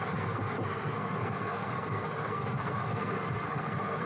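Pen writing on paper, faint irregular scratching of the strokes over a steady background hum.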